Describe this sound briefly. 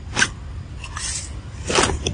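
Scattered rustles of leaves and snaps of twigs as a baby monkey moves and climbs through forest undergrowth.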